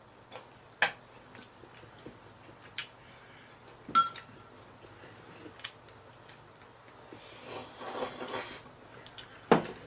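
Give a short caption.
Chopsticks and spoons clinking and tapping against ceramic bowls during a meal, in scattered sharp clicks throughout.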